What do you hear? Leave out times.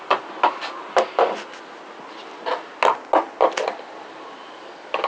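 Plastic toy wolf figurine tapping on a painted wooden porch railing as it is hopped along by hand: about a dozen sharp taps in quick clusters.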